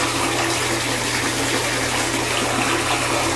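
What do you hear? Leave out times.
Steady rush of water running into a bathtub, with a low steady hum underneath.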